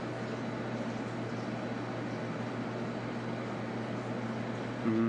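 Steady rumbling noise with a constant low hum. About four and a half seconds in, a short low humming tone at two pitches joins, louder and sliding slightly down.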